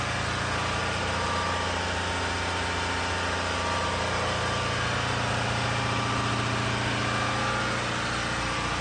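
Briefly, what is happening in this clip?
Engine-driven compressor package running steadily, a constant mechanical hum with a low engine drone.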